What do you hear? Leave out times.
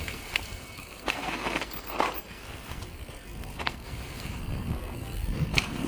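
Downhill mountain bike riding fast down a dirt and gravel trail: steady tyre noise over dirt and stones, with the bike rattling and knocking sharply over bumps and roots.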